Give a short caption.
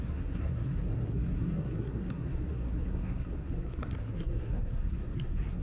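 Street noise heard while riding a bicycle: a steady low rumble of road traffic and wind, with a few faint scattered clicks.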